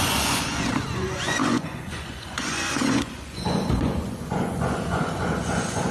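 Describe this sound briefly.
Cordless drill-driver running in bursts as it drives screws into an electric scooter's stem folding clamp.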